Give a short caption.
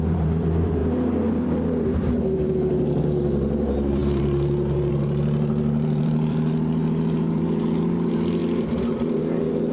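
Porsche 992 GT3 RS flat-six on a fully straight-piped Soul exhaust, running steadily at low revs as the car rolls along.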